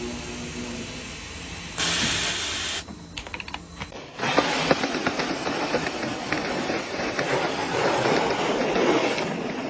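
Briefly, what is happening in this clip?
Circular cold saw cutting through a solid round steel bar.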